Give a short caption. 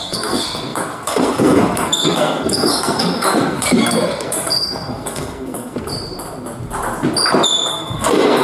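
Plastic table tennis ball knocking on rubber-covered paddles and ringing off the tabletop during a rally, an irregular run of sharp clicks, several with a short high ping after them.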